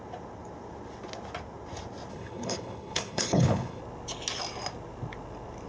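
A cat pawing at a small domino piece on a cord across a wooden floor at the gap under a door: scattered light clicks and taps, then a quick cluster of sharp knocks with one loud thump about three and a half seconds in, and a few more clicks just after.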